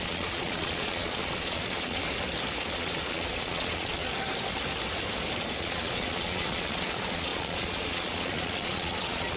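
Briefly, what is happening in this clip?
A small waterfall: a thin stream of water spilling over a mossy rock ledge and splashing into a shallow pool. The splashing is steady and unbroken, with no change throughout.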